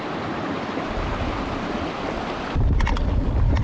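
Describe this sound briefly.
Wind and trail rumble on the microphone of a moving mountain bike.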